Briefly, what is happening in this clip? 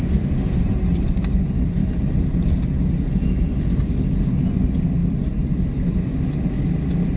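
Car driving along a road: a steady low rumble of engine and tyre noise.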